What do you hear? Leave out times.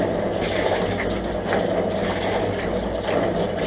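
1947 MacEntee bore pump running steadily with a low hum, while water gushes and splashes out of the opened bung at the base of its pipework. The pump is being run to purge air from the line and flush it until the water runs clear.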